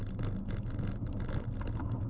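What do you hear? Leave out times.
Bicycle riding at speed, heard through a bike-mounted camera: a steady low rumble of tyres and wind.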